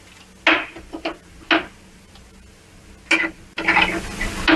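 A metal spoon tapping against a metal kadhai as thick tamarind pulp is knocked off it into water: about half a dozen short, separate clicks at uneven intervals.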